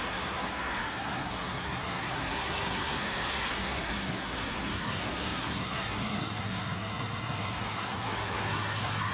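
Steady road traffic noise, with the low hum of passing car engines coming and going and swelling slightly a few times.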